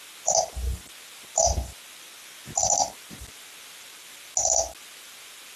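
Four faint computer-mouse clicks, irregularly spaced over about four seconds, each with a soft low thud, in near silence.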